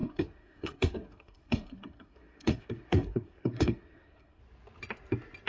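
Irregular small clicks and taps of wires being twisted together and a plastic wire nut screwed on inside a metal light-fixture backplate.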